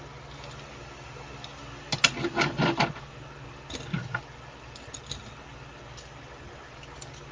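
Diecast toy cars clicking and clattering as they are handled and set down among other cars: a quick run of clinks about two seconds in, then a few lighter scattered clicks.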